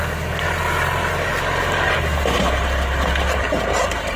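Wooden seesaw obstacle cracking and splintering several times as an off-road vehicle drives onto it and breaks it, with the vehicle's engine running low and steady underneath.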